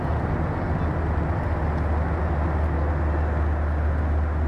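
Steady low drone of an airliner cabin: engine and air noise running evenly, with a strong low hum underneath.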